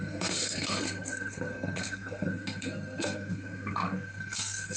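Scattered light clinks and knocks of kitchen handling around a stainless-steel cooking pot of water and spices, roughly one or two a second, over a faint steady hum.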